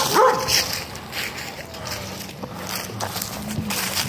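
A dog whines briefly at the start, followed by quieter footsteps through grass and dry fallen leaves.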